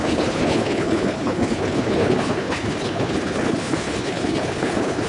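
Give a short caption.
Diesel-electric freight locomotives passing close by, with a deep engine rumble and a steady whine.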